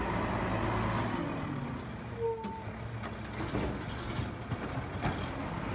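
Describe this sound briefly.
Mack LEU garbage truck with a McNeilus MA side-loader body, its engine revving up and down again and again as it powers the hydraulic packer, with a few sharp air hisses between the revs.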